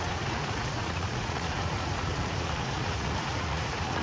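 Steady rain falling: an even hiss with a low rumble underneath.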